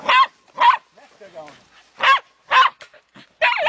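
Dog barking in sharp, high yaps at a weasel in a wire cage trap, the barks coming in pairs about half a second apart, three pairs in all.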